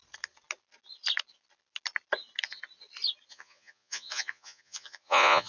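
Monk parakeets feeding at a seed tray: irregular clicks and crunches of beaks cracking peanuts and seeds. There is one louder, rougher burst about five seconds in.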